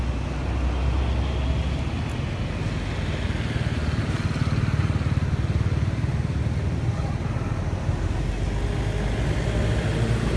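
A motor vehicle passing by, its engine and tyre noise swelling over a few seconds, easing, then rising again near the end, over a steady low rumble.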